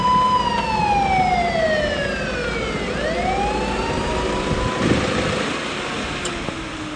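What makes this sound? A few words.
siren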